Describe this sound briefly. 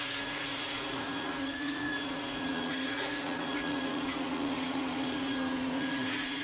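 Shop vacuum running steadily, sucking debris out from around a boat engine's intake manifold, with surges of rushing air as the nozzle moves.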